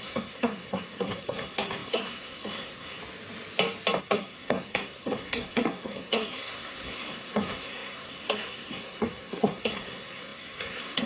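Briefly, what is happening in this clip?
Wooden spoon stirring carrots and celery frying in a large stainless steel pot, with a steady sizzle and many short knocks and scrapes of the spoon against the pot.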